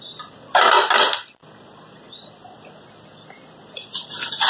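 Kitchenware clatter: a short crackly clink about a second in, then a brief rustle building near the end, with a faint high chirp in between.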